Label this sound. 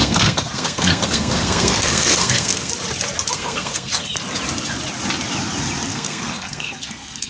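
flame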